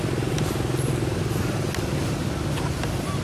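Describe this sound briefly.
A steady low engine hum, like a motor vehicle running nearby, with scattered short clicks and rustles over it.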